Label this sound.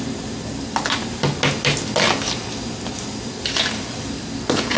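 spoon stirring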